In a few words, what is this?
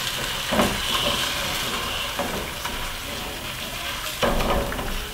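frying pan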